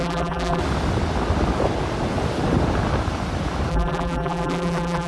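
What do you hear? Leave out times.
Wind buffeting the microphone in a steady low rumble, over the wash of rough surf breaking on a shingle beach.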